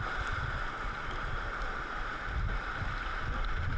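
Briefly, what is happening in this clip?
River rapids churning and sloshing around an action camera riding at the water's surface.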